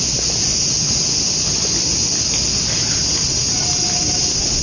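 Steady, high-pitched drone of insects in the surrounding woods, which stops abruptly near the end.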